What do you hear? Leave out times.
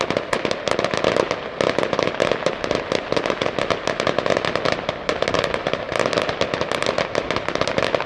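Aerial fireworks display.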